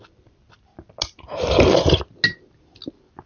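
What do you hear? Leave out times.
A person eating close to the microphone: mouth sounds of crunching and chewing.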